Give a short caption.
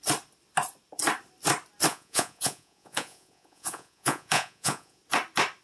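Chef's knife dicing an onion on a plastic cutting board.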